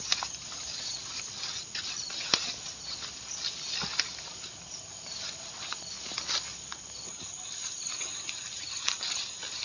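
Night insects chirring steadily in a high, thin band, with irregular footsteps swishing and crackling through grass and weeds.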